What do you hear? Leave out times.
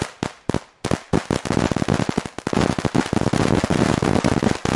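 Ground fountain fireworks spraying sparks.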